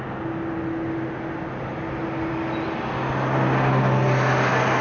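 A motor engine humming steadily with traffic-like noise, growing clearly louder about three seconds in as a deeper hum comes in.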